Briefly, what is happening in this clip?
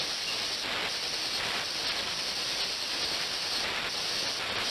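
Water pouring in a thin stream from a stainless steel tray into a water-filled ultrasonic tank, giving a steady splashing hiss.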